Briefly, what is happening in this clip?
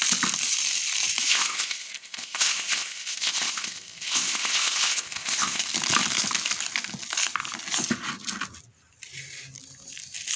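A dry sand-and-cement ball rubbed and crushed by hand, crumbling with gritty scraping as crumbs and powder fall into the tub. Separate sharp crackles come first.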